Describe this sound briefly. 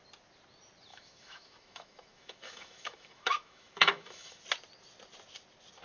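Cardboard and clear-plastic packaging of an action camera being opened and slid apart by hand: scattered light rustles, scrapes and clicks.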